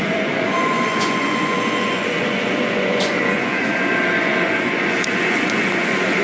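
Automatic car wash heard from inside the car: spinning cloth brushes and water spray beating against the car's body and windows, a steady rumbling wash noise with a few sharp ticks.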